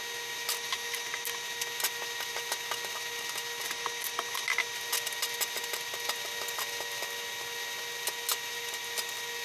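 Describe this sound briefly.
Kitchen knife cutting cucumbers on the counter: scattered sharp taps of the blade.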